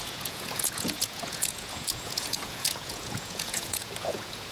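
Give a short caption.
Water lapping lightly: a dozen or so small, sharp ticks and slaps at irregular intervals over a faint hiss.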